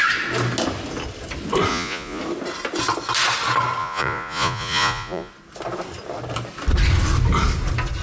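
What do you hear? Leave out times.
Irregular rubbing, scraping and knocking of hands and tools working on the wiring under a pickup truck.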